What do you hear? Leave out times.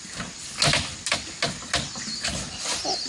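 Irregular knocks and clacks of bamboo poles being handled and set into a fence.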